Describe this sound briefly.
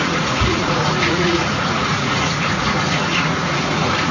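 Tap water running steadily into a bathtub.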